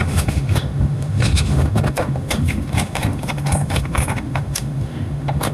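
Precision screwdriver turning screws into a laptop's plastic bottom cover: irregular light clicks and scrapes of the bit in the screw heads, mixed with the laptop being handled on the desk.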